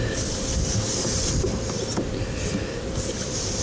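Soft wiping of a cloth rubbed over a plastic hatch frame, with a few faint small clicks.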